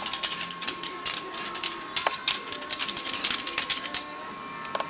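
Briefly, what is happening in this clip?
Dogs' claws clicking and tapping on a hard vinyl kitchen floor as they move about.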